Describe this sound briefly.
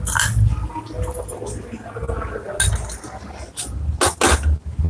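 A few light clinks and knocks of a metal spoon and kitchen containers.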